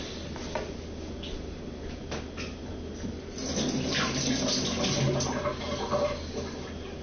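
Kitchen tap running into the sink for about two seconds from roughly the middle, as fruit is rinsed under it. A few small knocks come before it.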